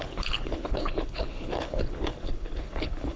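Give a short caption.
A person chewing and smacking her lips while eating rice, smoked pork curry and boiled mustard greens with her fingers, with many short, sharp mouth clicks.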